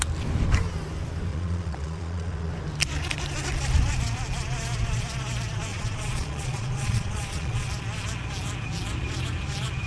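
Insects buzzing close by over a low steady rumble, with a few sharp clicks near the start and one about three seconds in.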